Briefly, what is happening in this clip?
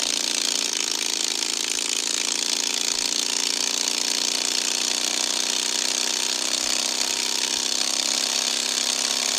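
Motorcycle engine running steadily at highway cruising speed, under a heavy rush of wind noise on the microphone.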